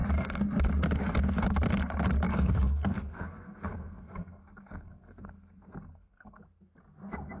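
Outboard-powered boat running fast, with a low engine hum and water spray rushing and crackling against a camera mounted close to the water. About three seconds in, the sound turns muffled and much quieter, leaving scattered dull splashes as the lens sits at the water's surface.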